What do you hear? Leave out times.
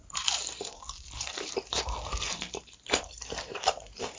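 A person biting and chewing bone-in fried chicken in a spicy sauce: crunches of the fried coating and chewing, many bites in quick, irregular succession.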